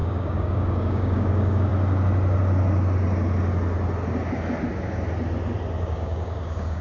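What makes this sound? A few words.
diesel locomotive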